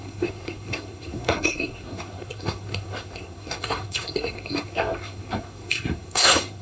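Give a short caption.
Close-miked chewing and biting of koi hoi, a spicy apple-snail salad, with sticky rice eaten by hand: many short wet mouth clicks.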